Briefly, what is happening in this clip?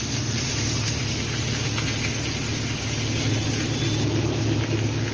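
Water falling steadily down an artificial waterfall: a constant rushing with a low rumble underneath.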